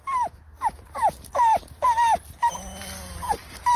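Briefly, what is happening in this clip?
Staffordshire bull terrier whining: a string of short, high whines, each falling in pitch.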